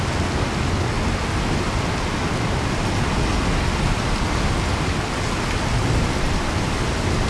Soundscapes > Nature
250503 160319 FR Thunderstorm over suburbs
Spring thunderstorm passing over the suburbs. I made this recording from my balcony, located in Nanterre (suburbs of Paris, France) during a relatively hot afternoon of may 2025. One can here rain (quite heavy at times) falling on the leaves of the trees, on the concrete of the street, and on the metallic fence of the balcony, while a massive thunder storm was passing over the suburbs on the east of my position, with thunder rolling almost continuously. From time to time, one can also hear some vehicles passing by in the wet street. At the end of the file, the rain stops gradually, and the storm fades away. Recorded in May 2025 with a Zoom H5studio (built-in XY microphones). Fade in/out applied in Audacity.
street, town, thunder, rainstorm, weather, raining, field-recording, lightning, city, Nanterre, France, wet, thunderbolt, thunder-roll, atmosphere, vehicles, thunderclap, suburb, ambience, rainy, suburban, thunder-strike, rain, thunderstorm, soundscape